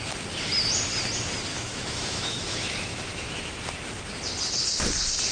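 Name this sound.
ambience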